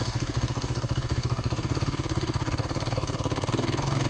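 Yamaha WR450F single-cylinder four-stroke dirt bike engine running at idle with an even, rapid pulse, freshly restarted after a stall; it swells a little near the end as the rider moves off.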